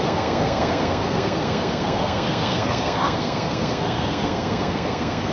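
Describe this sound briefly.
Steady outdoor rushing noise, like running creek water or wind, with no distinct events.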